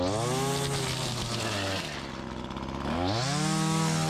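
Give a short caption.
Gas string trimmer engine being throttled up and down.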